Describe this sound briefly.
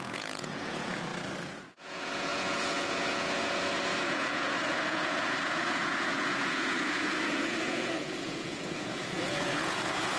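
Motocross dirt-bike engines revving hard as bikes ride around the track.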